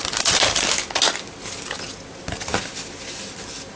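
Paper and packaging rustling and crinkling as a small wrapped gift of stickers is handled. There are a few sharp crinkles in the first second and a half, then quieter handling noises with a couple of light ticks.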